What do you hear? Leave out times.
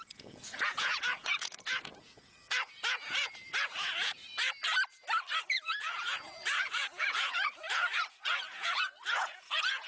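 A pack of small dogs, Yorkshire terriers among them, barking and yapping excitedly in quick, overlapping high-pitched barks.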